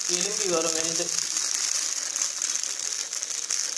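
Oil sizzling and crackling in a cast-iron paniyaram pan as batter cooks in its oiled cavities, a steady hiss with fine rapid crackles.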